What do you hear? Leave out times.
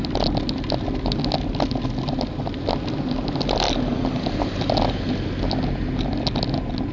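Road bike rolling on pavement, heard through a camera mounted on the bike: a steady low rumble from the road and air, with frequent sharp rattling clicks from the bike and mount over bumps.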